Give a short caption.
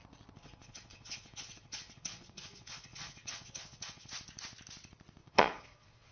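Hand-pump spray bottle squirting water onto a paper towel.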